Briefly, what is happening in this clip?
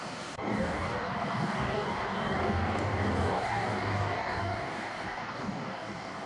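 Street traffic: a car driving past on the road.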